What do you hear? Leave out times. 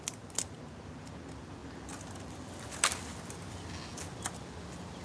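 Dry twigs and leaf litter snapping and crackling now and then as a person moves about and handles dead wood on the forest floor. A faint steady outdoor background runs underneath.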